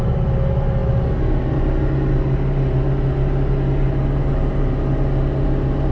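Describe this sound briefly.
John Deere 6310 tractor's four-cylinder diesel engine running steadily under load while pulling a seed drill, heard from inside the cab.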